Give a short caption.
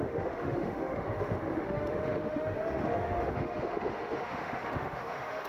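Electric bike motor whining under power.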